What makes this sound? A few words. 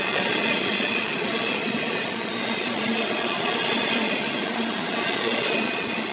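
freight train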